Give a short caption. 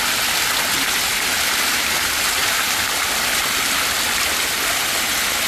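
Small waterfall rushing and splashing steadily over rock.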